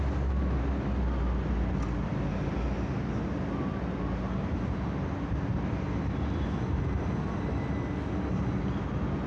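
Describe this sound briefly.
Steady background traffic hum, with a few sharp metallic clicks of hand tools against the bare cylinder head.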